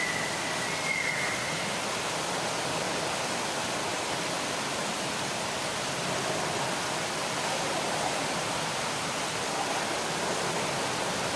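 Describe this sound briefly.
Steady rushing noise of flowing water in a penguin pool.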